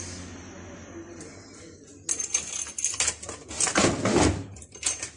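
Chainsaw chain rattling and clinking as it is lifted off the guide bar and handled, a run of metallic clicks and jingles that starts about two and a half seconds in after a low steady hum, loudest around the middle.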